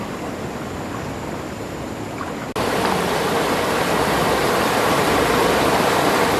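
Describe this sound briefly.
Rushing water of a swollen, muddy stream.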